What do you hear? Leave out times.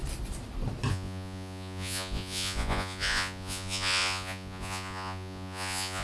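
Paper rustling and scattered light clicks from sticker sheets in a sticker book being handled and shifted.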